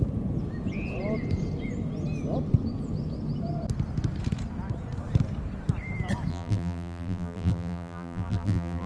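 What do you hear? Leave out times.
Football training ambience: irregular thuds of footballs being kicked and struck on artificial turf, with indistinct calls from players and coaches.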